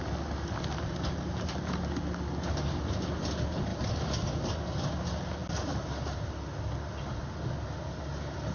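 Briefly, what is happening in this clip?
Komatsu D65E bulldozer's diesel engine running and working.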